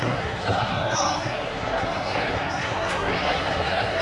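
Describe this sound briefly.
Basketball game in a gymnasium: a ball bouncing on the hardwood court amid the steady chatter of players and spectators, echoing in the large hall.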